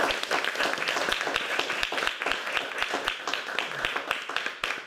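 Audience applauding: many hands clapping steadily at the close of a talk.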